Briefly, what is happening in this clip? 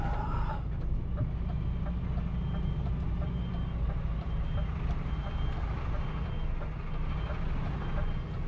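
A lorry's diesel engine running steadily at low speed while reversing.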